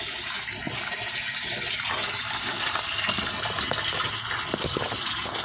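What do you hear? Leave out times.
Water gushing steadily into the tub of an LG top-load automatic washing machine during its fill stage before the wash starts, with a few short knocks.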